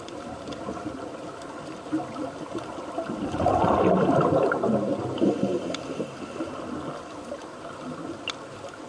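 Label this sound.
scuba bubbles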